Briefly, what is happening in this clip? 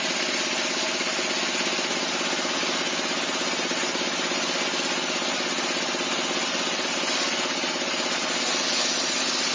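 Homemade table saw with a large circular blade spinning without cutting, its drive engine running at a steady speed.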